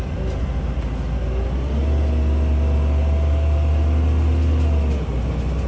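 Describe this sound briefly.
Inside a NefAZ-5299 city bus on the move: low engine drone with road noise.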